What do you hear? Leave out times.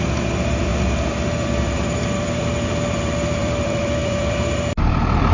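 A flatbed tow truck's engine running as its winch pulls a car up the tilted bed, with a steady whine over the engine. After a sudden cut, a fire engine's diesel engine runs with a louder, deeper rumble.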